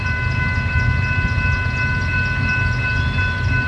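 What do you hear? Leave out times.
General Motors GT-22 diesel locomotive approaching, its engine rumble slowly growing louder.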